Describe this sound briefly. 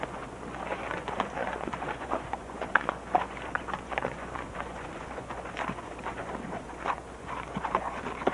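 Footsteps and horse hooves crunching and clopping irregularly over stony ground.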